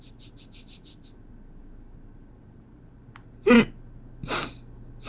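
A man's stifled, near-silent laughter: a quick run of breathy puffs through the nose, about five a second, then a short hummed 'mm' and two more breathy snorts.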